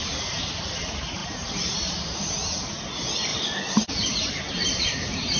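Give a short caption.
Several small songbirds singing at once, overlapping chirps and rapid trills, over a steady low background rumble.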